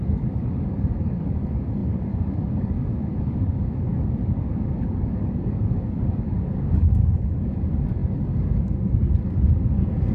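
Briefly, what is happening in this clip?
Cabin noise inside an Airbus A321 on final approach: a steady low rumble of engines and airflow.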